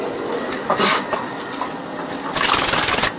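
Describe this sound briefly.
Irregular metal clicks, clinks and knocks as heavy steel lathe chucks are handled and set down.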